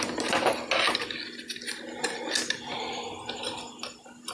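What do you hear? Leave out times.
Irregular clicks and rattles of small plastic parts handled by hand: a drone's white plastic battery case and LiPo battery pack being fitted together.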